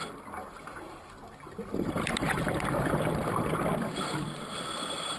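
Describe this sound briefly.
Scuba regulator breathing underwater, heard through a GoPro's waterproof housing.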